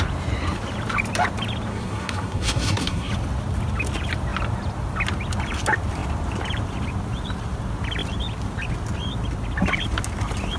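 Quail chirping faintly: many short, soft peeps scattered through, with a few faint clicks.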